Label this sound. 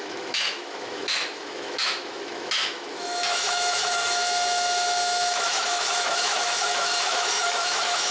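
hammer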